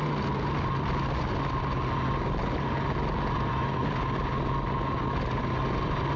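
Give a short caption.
Mini ROK kart's 60cc two-stroke engine at racing speed, heard from on board, its note dropping and climbing as the kart brakes into and accelerates out of corners.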